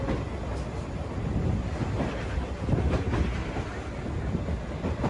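Sagano scenic trolley train running along the line: a steady rumble of the carriage and its wheels on the rails, with scattered clicks. Wind buffets the microphone.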